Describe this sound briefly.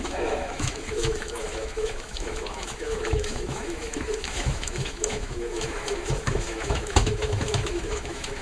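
A litter of young puppies eating weaning food from a shared dish: a continuous overlapping chorus of small grunts and whines from several pups at once, with wet lapping and smacking clicks.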